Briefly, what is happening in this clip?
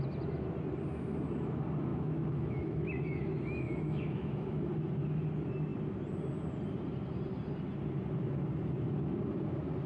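Steady low hum of distant city traffic.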